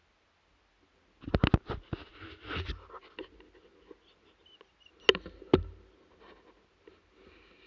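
Handling noise from a rifle-mounted camera: two clusters of sharp knocks, about a second in and again about five seconds in, with scratching and rustling between them as the gun is moved.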